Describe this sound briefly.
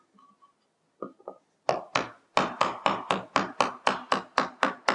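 A mallet tapping the two boards of a through-dovetail joint together: faint handling sounds.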